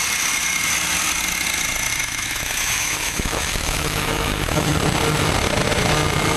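Handheld angle grinder with a cutting disc running steadily, with a high whine, as it cuts through a metal bracket.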